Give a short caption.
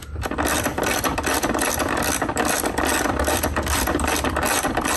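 Ratchet wrench with a 10 mm socket clicking rapidly as it runs down an ignition coil hold-down screw.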